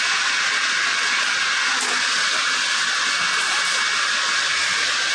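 Steady faint hiss with a few soft ticks and rustles, about two and three and a half seconds in, as hands move the leaves and vines of a Nepenthes pitcher plant.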